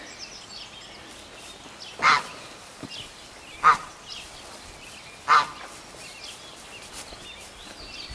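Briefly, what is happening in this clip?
Domestic geese honking.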